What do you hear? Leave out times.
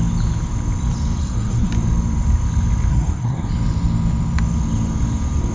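Steady high-pitched drone of singing insects.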